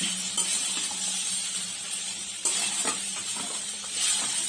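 Spatula stirring rice flakes (poha) in a stainless steel pan over a light sizzle, scraping and knocking against the pan a few times, with a louder stirring stretch near the end.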